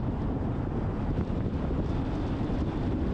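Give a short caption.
A car driving at a steady cruising speed: a continuous rumble of tyres and engine, with wind noise on the microphone.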